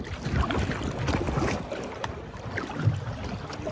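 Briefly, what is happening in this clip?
Wind buffeting the microphone on an open boat at sea, a rough uneven rumble, with water splashing against the hull and scattered small knocks.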